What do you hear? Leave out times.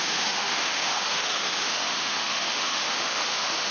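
Steady rushing background noise, even and unbroken, with a few faint clicks.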